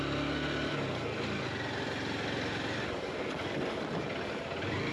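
Motorcycle engine running under load on a hilly dirt road, its pitch dropping about half a second in and rising again near the end, over wind and road noise.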